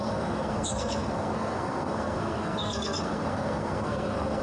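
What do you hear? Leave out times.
Birds calling.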